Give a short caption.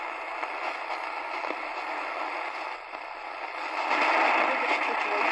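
Eton Elite Executive portable radio on the AM medium-wave band, its speaker giving a steady hiss of static from a weak, distant station.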